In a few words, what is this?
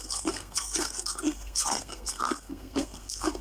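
ice chewing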